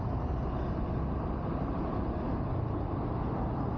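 Motorcycle riding at speed: a steady rush of wind and road noise with a low engine hum underneath.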